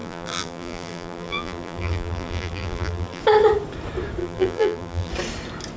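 A house cat meows once, a short pitched call a little over halfway through, with a few faint smaller sounds after it.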